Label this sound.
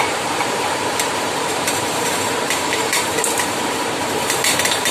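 steel dishes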